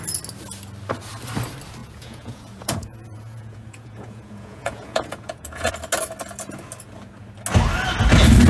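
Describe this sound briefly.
Keys jangling and a few knocks.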